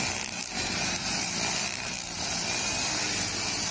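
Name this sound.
brush cutter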